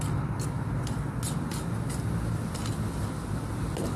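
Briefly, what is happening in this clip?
Hands working loose garden soil while planting mint seedlings: scattered small scrapes and clicks.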